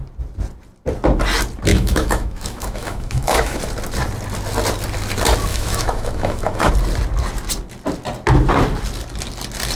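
Plastic shrink wrap being torn and crinkled off a trading-card hobby box, with several sharp snaps and taps among the crinkling. It starts after about a second and a half of near quiet.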